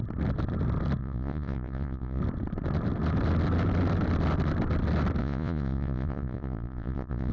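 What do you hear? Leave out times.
Dirt bike engine running very loud and close, the throttle opening and closing as the bike is ridden around a dirt track.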